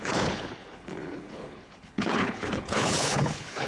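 Pop-up tackle-box storage rack in a bass boat deck being pushed back down into its track: a light knock near the start, then a louder thump a little over two seconds in, with noise trailing for about a second.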